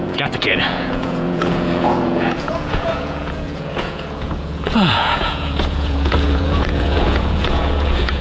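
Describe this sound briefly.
A player moving along a wooden plank walkway, with footsteps and gear rustling.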